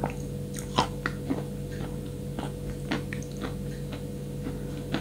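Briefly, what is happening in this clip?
Close-miked chewing of a dry, crunchy mouthful of edible chalk or clay.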